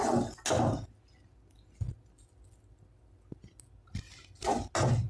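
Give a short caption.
Metal spoon scraping cooked red spinach stir-fry out of a metal pan onto a plate.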